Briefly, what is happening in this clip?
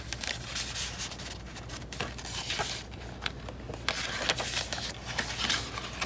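Paper rustling and sliding as hands turn the scrapbook-paper pages of a handmade junk journal and slide a loose paper piece in and out of a paper pocket, in irregular bursts with small taps.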